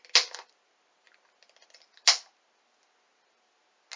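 A pen tip punching holes through tape stretched over the end of a spirometer: two sharp pops about two seconds apart, with faint ticks between.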